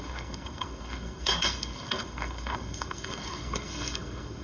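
Fork and steak knife clinking against a china plate a few times, with two sharp clicks close together about one and a half seconds in and another shortly after.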